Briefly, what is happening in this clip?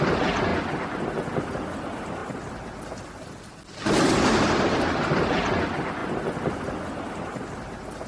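Thunder.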